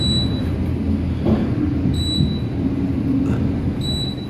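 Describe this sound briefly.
Otis Series 2 elevator car travelling down.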